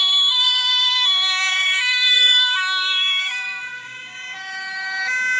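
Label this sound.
siren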